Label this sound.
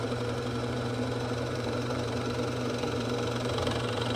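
drill press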